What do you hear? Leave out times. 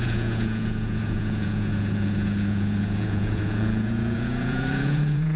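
Suzuki GSX1250FA's inline-four engine under way, its note rising and falling with the throttle.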